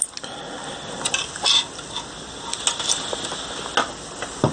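Irregular light clicks and knocks of a partly assembled pellet extruder head (3D-printed plastic body, metal fittings, stepper motor) being handled and turned over on a wooden table, with sharper knocks just after the start, about four seconds in and near the end.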